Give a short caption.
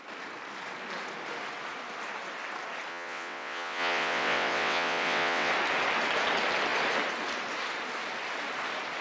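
Concert-hall audience applauding.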